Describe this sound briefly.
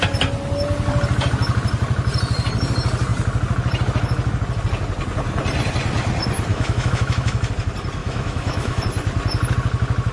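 Motorcycle engine running steadily with a fast, even low beat while riding over a rough dirt road.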